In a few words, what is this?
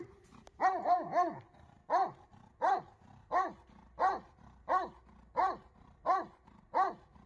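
dog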